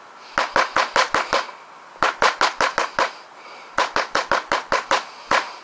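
Drumsticks striking a hard surface, sharp clicks in quick runs of about six or seven strokes with short pauses between them, then a few spaced hits near the end.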